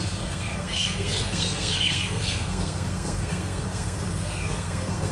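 Birds chirping a few times in quick succession about a second in, high and brief, over a steady low rumble.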